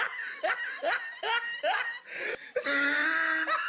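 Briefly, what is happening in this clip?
A woman laughing in a run of short repeated bursts.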